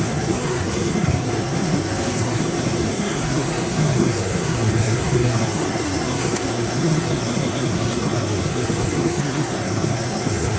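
Steady interior noise of a Mercedes-Benz G500 being driven along a gravel track: low hum of its V8 engine with tyre and road rumble, heard inside the cabin.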